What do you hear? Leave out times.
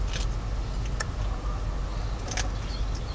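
Small kittens moving about on a blanket by a cardboard box: scattered faint clicks and scratches, with a few faint high squeaks over a low steady hum.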